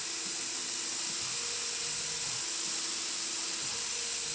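Tormach PCNC 1100 CNC mill running its spindle while spot-drilling aluminium with a 90-degree spotting tool: a steady hiss with a faint hum that comes and goes as the axes move.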